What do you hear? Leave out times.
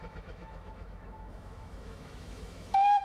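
Vale of Rheidol Railway 2-6-2T narrow-gauge steam tank locomotive approaching with its train.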